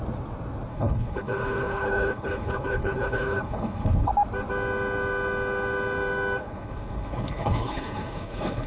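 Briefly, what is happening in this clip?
Vehicle horn sounding over steady road noise inside a car: a run of short honks.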